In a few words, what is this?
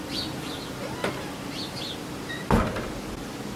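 bird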